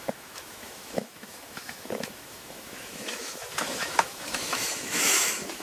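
Handling noise of a camera being moved and hands touching the zori and tabletop: scattered light clicks and taps, with one louder short hiss about five seconds in.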